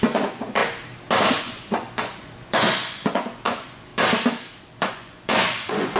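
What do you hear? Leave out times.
Hammer tapping on a thin aluminum fender panel, bumping small dings out from the back side. The blows are sharp and ring briefly.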